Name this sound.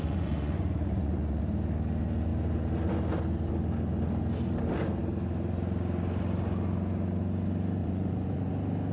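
vehicle horn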